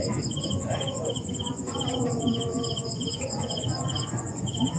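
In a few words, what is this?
cricket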